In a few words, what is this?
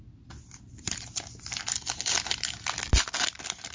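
card pack wrapper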